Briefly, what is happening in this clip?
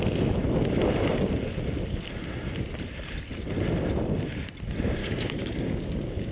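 Mountain bike ridden down a dirt singletrack, heard from the rider's camera.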